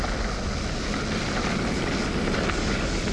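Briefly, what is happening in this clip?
Steady droning engine and road noise of a vehicle on the move, with wind rushing over the microphone.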